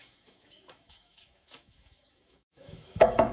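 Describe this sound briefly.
Knocking on a door: two rounds of about three loud knocks.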